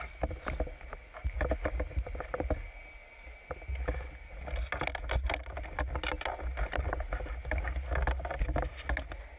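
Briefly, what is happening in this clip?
Muffled underwater noise from a speargun-mounted camera: a steady low rumble of water moving against the housing, with irregular clicks and knocks as the freediver swims and handles the gun.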